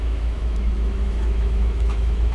Basingstoke Road, Reading, UK - Demolition of old pink Art Deco factory recorded from Ultima Business Solutions Carpark
Recorded through the fence looking directly onto the building site until I was told to get off because it's private property.